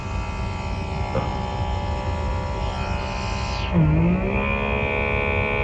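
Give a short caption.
Small electric motor of a handheld blackhead pore vacuum running with a steady, faint hum.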